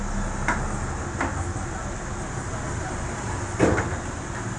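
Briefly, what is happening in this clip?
Scattered plastic clicks and knocks.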